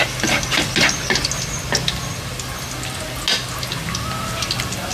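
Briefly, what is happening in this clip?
Scattered clicks and knocks of kitchen utensils.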